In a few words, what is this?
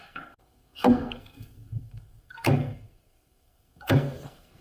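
nail gun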